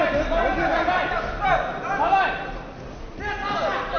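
People's voices talking and calling out, with a brief lull about three seconds in.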